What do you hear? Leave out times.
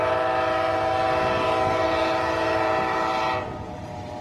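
Amtrak diesel locomotive's horn sounding a chord.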